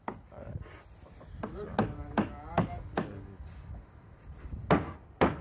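Hammer blows on timber formwork boards, in quick runs of about two to three strikes a second with short pauses between runs: carpenters nailing the boards of the parapet formwork.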